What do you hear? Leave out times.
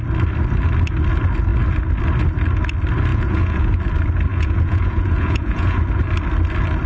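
Steady low wind rumble and road noise on a seat-post-mounted GoPro Hero 2 camera while a bicycle rides along a paved road.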